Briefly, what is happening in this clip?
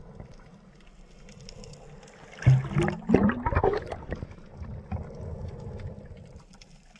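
Underwater: a diver's exhaled air bubbling out in four short, loud bursts, the puffs of air used to blow bubble rings, over a steady low underwater background.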